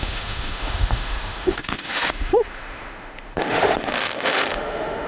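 Consumer fireworks going off: a fizzing hiss fading away, then sharp bangs, two close together about one and a half seconds in and several more around three and a half to four and a half seconds in.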